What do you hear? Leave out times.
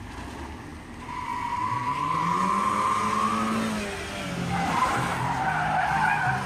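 MINI hatchbacks driven hard in tight turns.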